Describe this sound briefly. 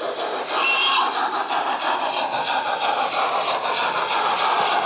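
The DCC sound decoder in a Hornby 'Hush Hush' model locomotive plays steam exhaust beats in heavy load mode.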